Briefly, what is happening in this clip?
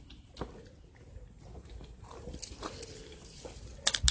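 Footsteps wading through creek water, sloshing and splashing, with scattered sharp knocks and clicks.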